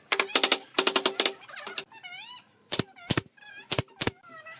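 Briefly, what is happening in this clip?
Pneumatic nail gun firing into pine frame boards.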